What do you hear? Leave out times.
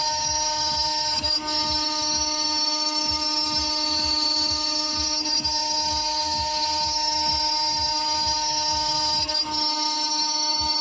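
A CNC router's 2.2 kW, 24000 rpm electric spindle milling a pocket in thick aluminum plate with a small end mill: a loud, steady whine of several tones over a fast low pulsing.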